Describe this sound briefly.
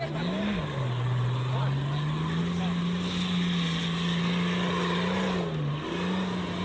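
Nissan Patrol's diesel engine revved hard and held near full throttle while it claws up a muddy trench.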